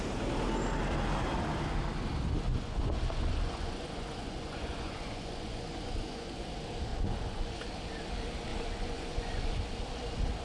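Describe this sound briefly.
Wind rushing and buffeting the microphone, with road noise from the tyres, as a Brompton folding bike speeds downhill.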